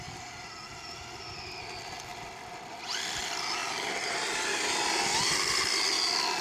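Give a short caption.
Electric motor of a 1/10-scale RC drift car whining, its pitch rising and falling with the throttle.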